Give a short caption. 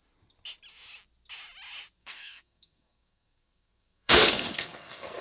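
A steady, high-pitched chorus of night insects throughout, with scattered sharp clicks and several short bursts of hissing noise.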